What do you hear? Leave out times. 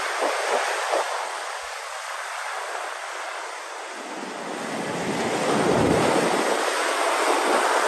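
Heavy surf breaking and washing up a sandy beach.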